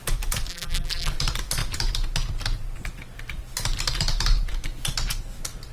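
Computer keyboard typing, fast irregular key clicks in two quick runs with a short pause between, as an address is keyed into a web form.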